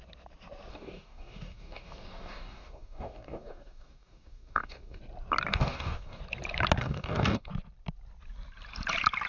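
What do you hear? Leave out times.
Water gurgling and sloshing around a diver's camera, underwater and at the surface beside a boat hull, coming and going in irregular swells with a few sharp clicks.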